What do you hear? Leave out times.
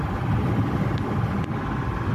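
Police siren heard from inside the chasing vehicle over engine and road noise.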